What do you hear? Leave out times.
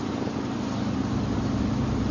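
The Tuula II water bus's engine running with a steady low drone.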